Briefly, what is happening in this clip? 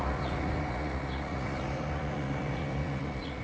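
Road traffic: a large vehicle's engine running with a steady low hum that drops out and comes back several times, over the general noise of passing cars.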